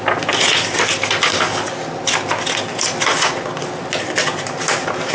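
Paper rustling and crackling as a folded instruction leaflet is opened out and handled, with a string of irregular short crinkles.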